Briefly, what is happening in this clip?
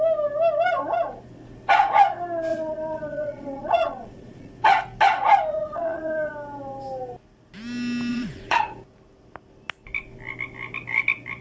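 Small curly-coated dog howling in three drawn-out calls that waver and fall in pitch.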